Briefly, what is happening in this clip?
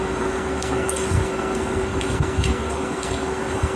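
A measuring cup and wire whisk knocking and clinking against a stainless-steel mixing bowl as flour is tipped in and worked through by hand.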